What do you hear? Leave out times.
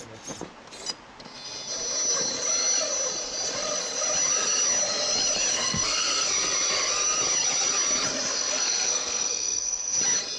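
A 1:10 scale RC rock crawler's electric motor and drivetrain whining as the truck creeps over rock.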